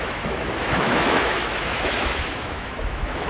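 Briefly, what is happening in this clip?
Small waves washing up a sandy shore.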